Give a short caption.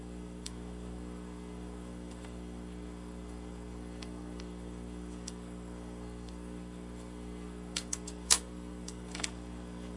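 Steady low hum, with scattered faint clicks and taps as hands handle and press pieces of craft foam on a cutting mat.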